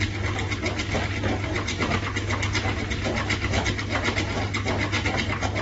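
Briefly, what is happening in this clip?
Spinning wheel running steadily while plying yarn, with a fast, even clicking and whirr from the wheel and flyer.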